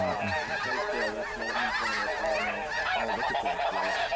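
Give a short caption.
Many snow goose calls overlapping in a dense, continuous chorus of honks.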